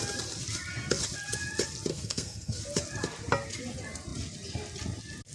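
Wooden spatula scraping and knocking against a steel karahi as semolina is stirred and roasted in oil over a low flame, with a light sizzle. The sound drops out briefly near the end.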